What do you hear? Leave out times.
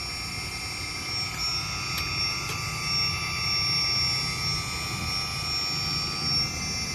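Hydraulic pump of a radio-controlled excavator running steadily: an even low hum with a thin, steady whine above it.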